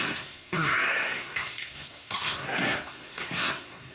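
Slotted spatula scraping and turning fried potatoes and egg in a frying pan, in repeated strokes with small clatters against the pan.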